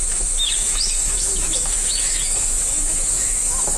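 Outdoor ambience of insects holding a steady high-pitched drone, with a bird's short chirps repeating several times.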